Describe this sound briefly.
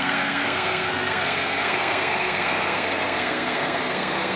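Volvo EC460BLC crawler excavator's diesel engine running steadily.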